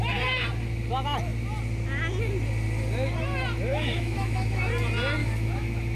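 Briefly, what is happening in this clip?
A JCB backhoe loader's diesel engine running steadily with a low hum, while several people call out over it.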